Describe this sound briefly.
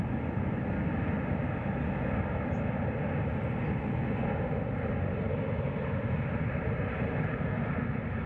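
Jet engines of an Airbus A330 airliner at takeoff power during the takeoff roll: a steady, loud rush of noise with several steady engine tones running through it.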